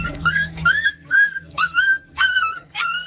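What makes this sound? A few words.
puppy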